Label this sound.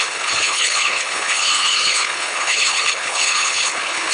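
welder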